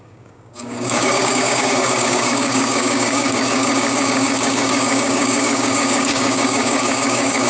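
Serger (overlock sewing machine) starts about half a second in and runs steadily at speed, sewing a seam in cotton plaid fabric.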